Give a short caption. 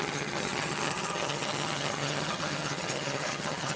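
Go-kart's small petrol engine running steadily as the kart drives along.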